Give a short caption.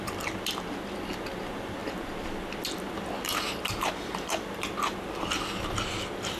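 Close-up chewing of a mouthful of Thai pounded salad with blanched shrimp, sator beans and raw vegetables: irregular crisp crunches and mouth clicks.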